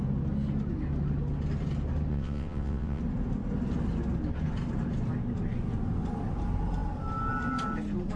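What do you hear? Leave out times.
Inside a moving city bus: the diesel engine's drone rises and falls in pitch as the bus speeds up and eases off, with frequent rattles and clicks from the cabin fittings.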